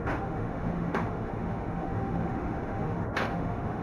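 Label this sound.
tripod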